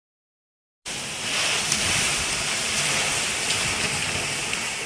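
After about a second of silence, hurricane wind and driving rain start suddenly: a loud, steady rush of noise with a few sharp ticks scattered through it.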